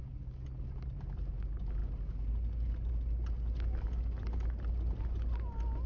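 Off-road vehicle driving on a rough dirt track, heard from inside the cab: a heavy low engine and road rumble that gets louder about two and a half seconds in, with scattered knocks and rattles from the bumps.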